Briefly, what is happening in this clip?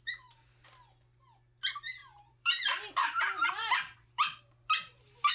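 Dogs whining in high, falling cries.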